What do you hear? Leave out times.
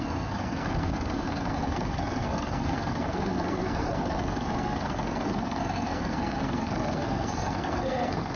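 Diesel tractor engine idling.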